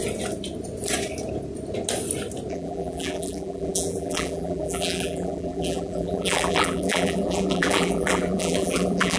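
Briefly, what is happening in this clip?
Boot soles squashing and grinding mashed fruit and crumbled snacks.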